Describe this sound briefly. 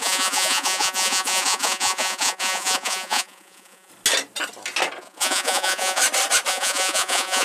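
Handsaw cutting through a wooden board with fast, even back-and-forth strokes, stopping briefly a few times before carrying on.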